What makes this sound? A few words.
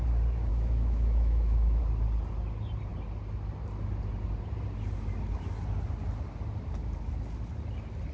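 road traffic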